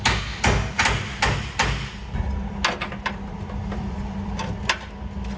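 Hammer tapping on car-body sheet metal. A quick run of sharp strikes comes in the first two seconds, then a few scattered taps, over a steady low hum.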